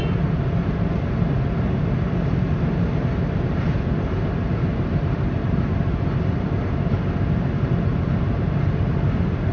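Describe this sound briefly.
Steady low rumble of a bulk carrier's engine and machinery as the ship gets under way from the quay.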